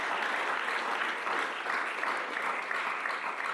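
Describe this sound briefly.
A congregation applauding, a dense steady clapping that slowly fades.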